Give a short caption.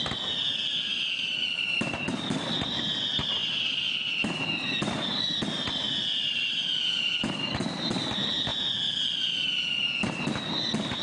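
Aerial fireworks going off.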